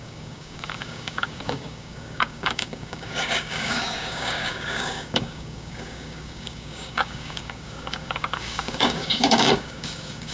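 Blade of a Creative Memories Custom Cutting System circle cutter scraping around a plastic circle template as it cuts paper on a cutting mat: light clicks, then a scratchy scrape about three and a half seconds in. Near the end come a few louder clacks and a rattle as the plastic template is lifted off and set down.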